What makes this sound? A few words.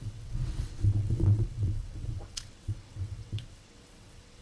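glass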